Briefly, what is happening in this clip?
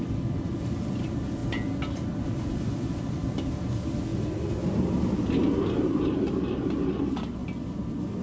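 Gas wok burner running with a steady low rushing noise under egg noodles frying in a carbon-steel wok, with a few sharp clinks of a metal ladle against the wok.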